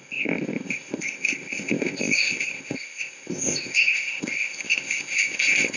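Flock of griffon vultures squabbling over food: irregular scuffling and wing flapping, with a steady high-pitched chattering throughout. A sharp knock comes about five and a half seconds in.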